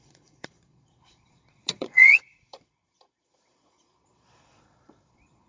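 Handling noise from a largemouth bass being held in the hands: a couple of faint clicks, then about two seconds in a loud, brief rubbing scuffle with a short rising squeak in it.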